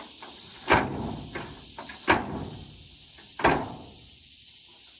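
Steel tailgate of a 1980 Ford pickup being forced upward and slammed against the bed three times, about a second and a half apart, each bang trailing off briefly, with lighter knocks between; the stiff tailgate does not latch.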